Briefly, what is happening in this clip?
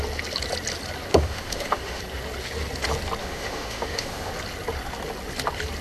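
Kayak being paddled through light chop: paddle strokes splashing and dripping, with a few sharp knocks on the hull.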